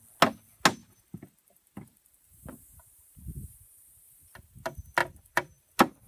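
Hammer striking the wooden 2x6 floor framing of a coop, sharp ringing blows about two and a half a second. A run of blows, a pause of about three seconds with a few lighter taps and a dull thud, then another steady run.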